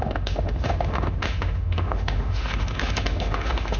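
Paper pages of an instruction booklet rustling and crinkling as they are turned and folded by hand, a run of irregular crackles.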